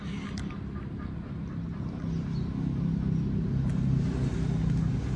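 A low, steady motor-like rumble that grows louder from about halfway through, with a brief high chirp right at the start.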